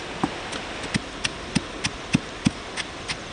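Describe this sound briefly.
A pestle pounding red chilies and salt in a stone mortar.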